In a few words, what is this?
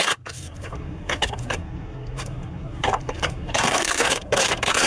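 angle grinder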